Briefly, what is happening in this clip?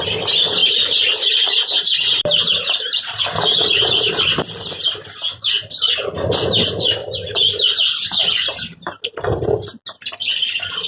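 A flock of budgerigars chattering and warbling without pause, a dense high twittering, with wings flapping as birds fly onto and off the hands holding the seed.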